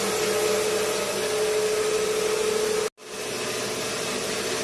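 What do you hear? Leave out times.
Rotowash floor machine running over wet travertine tile: a steady motor drone with a constant hum and the hiss of its cylindrical brushes, swelling and easing in loudness as it is worked across the floor.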